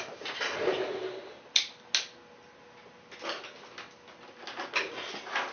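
Handling noise from multimeter test leads and probes being placed on a circuit board: a rustle at the start, two sharp clicks less than half a second apart about one and a half seconds in, then a few faint rustles.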